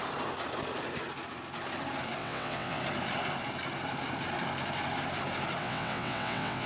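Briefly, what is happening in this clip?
Compact tractor engine running steadily under load as its rear-mounted rotary tiller churns soil and dry grass. A high whine wavers up and down in pitch over the engine noise.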